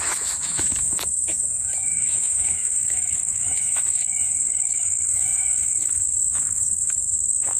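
Chorus of night crickets, a steady high-pitched trilling that runs on without a break, with a few light clicks and rustles from movement.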